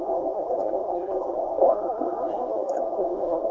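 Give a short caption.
Shortwave receiver audio tuned across the 20-meter CW band through a narrow filter.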